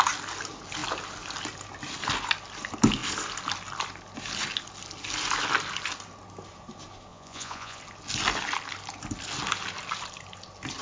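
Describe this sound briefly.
Pork neck steaks being mixed through a wet marinade of sliced onions, spices and brandy: irregular wet squishing and rustling that comes and goes.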